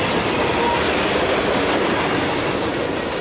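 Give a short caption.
Freight cars of a CSX mixed freight train rolling past.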